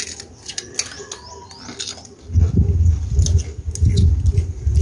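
Small clicks and ticks of a tap's plastic valve cartridge parts being handled and fitted together by hand. From about halfway, low, irregular rubbing and bumping handling noises take over.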